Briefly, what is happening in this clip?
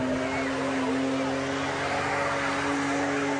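A car engine held at high, steady revs, its pitch wavering slightly, while the tyres spin and squeal on asphalt in a long burnout.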